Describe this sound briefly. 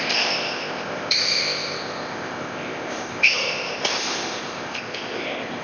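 Court shoes squeaking sharply on the sports-court floor several times as badminton players move about, with a couple of sharp racket strikes on the shuttlecock, over steady sports-hall background noise.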